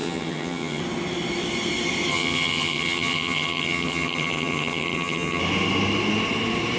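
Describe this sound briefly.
Class 345 electric multiple unit standing with a steady electrical hum.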